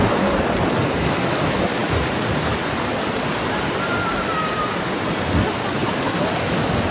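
Rushing whitewater of a river rapid, heard up close from an inner tube riding through it: a steady, loud rush of water.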